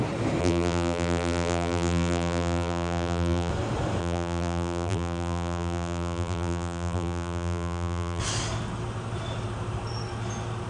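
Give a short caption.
Keihan Ishiyama Sakamoto Line tram running on the rails, heard from inside the car.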